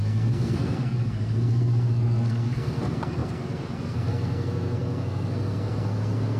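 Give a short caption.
1987 Jeep J10's AMC 360 V8 running steadily as the truck pulls away and drives off.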